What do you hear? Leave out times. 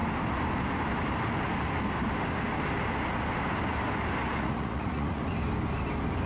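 Keikyu New 1000 series electric train running at speed, heard from inside the driver's cab: a steady, loud running noise of the train on the track.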